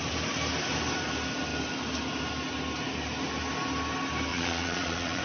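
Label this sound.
thresher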